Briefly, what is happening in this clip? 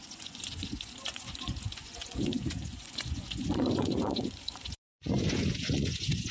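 Small river fish frying in oil in a cast-iron pan, the oil sizzling steadily with many fine crackles.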